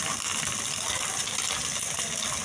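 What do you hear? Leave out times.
Eggs frying in hot oil in a metal pan, sizzling.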